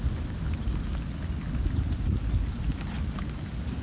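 Low, uneven wind rumble on the microphone at a lakeside dock, with a few faint ticks.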